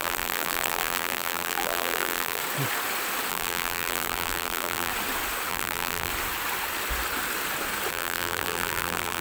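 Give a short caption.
Shallow stream water rushing steadily over sloping rock in a small waterfall.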